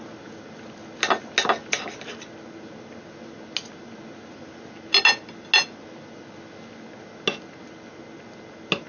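Steel knife and fork clinking and scraping against a ceramic bowl while cutting into chicken: a series of separate sharp clinks, the loudest pair about five and a half seconds in with a brief ringing tone.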